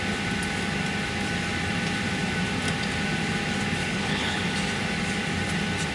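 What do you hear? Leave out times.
Steady cabin hum of a Boeing 737 parked at the gate, its air-conditioning running: a low rumble with a few steady tones above it.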